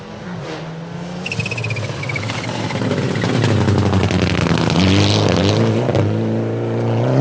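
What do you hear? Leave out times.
Rally cars at full throttle on a special stage, two passes.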